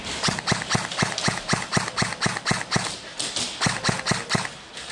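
Sharp, evenly spaced knocks, about four a second, in a run of about eleven followed by a short run of four.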